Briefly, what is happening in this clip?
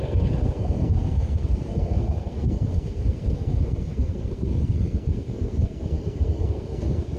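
Low, steady rumble with wind on the microphone.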